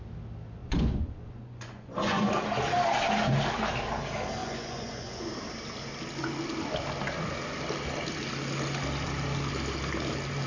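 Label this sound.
faucet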